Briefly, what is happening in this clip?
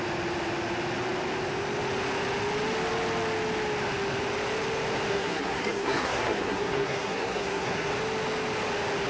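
Hubsan H501SS quadcopter's brushless motors and propellers running in flight, heard from a camera on the drone itself: a steady whine whose pitch wavers up and down with throttle, over a rush of air noise.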